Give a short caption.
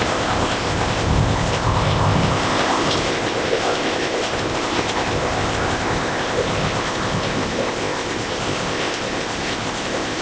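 Heavy rain mixed with small hail pouring down onto a wet street, a steady hiss.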